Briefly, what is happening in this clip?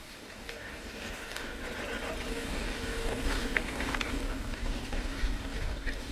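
Mountain bike riding down a dirt singletrack, heard from the handlebars: a low rumble of tyres on dirt and wind on the camera, with scattered clicks and rattles from the bike.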